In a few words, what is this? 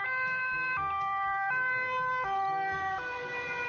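emergency siren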